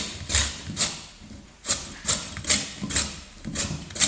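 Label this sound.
vegetable slicer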